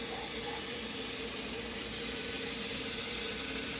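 Laser cutter running a cut in cardboard: a steady hiss of blowing air and fan noise with a faint steady hum underneath.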